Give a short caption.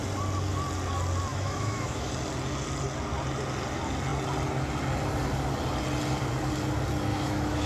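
Diesel engines of several large combine harvesters running hard under load.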